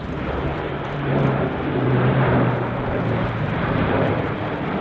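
Airbus A400M Atlas flying overhead, its four Europrop TP400 turboprop engines and propellers giving a steady low hum. The hum grows louder about two seconds in and drops slightly in pitch near the end.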